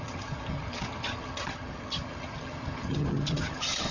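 Basketball bouncing on a concrete court: a few sharp, separate bounces in the first two seconds, then a brief scuffing hiss near the end.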